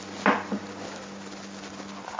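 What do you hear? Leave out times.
Glass jars and a glass mixing bowl set down one after another on a wooden cutting board.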